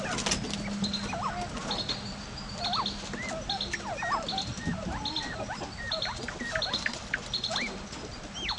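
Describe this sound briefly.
Quail in a coop chirping and peeping: many short calls sliding up and down in pitch.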